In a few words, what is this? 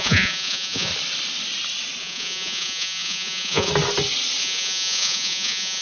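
frying pan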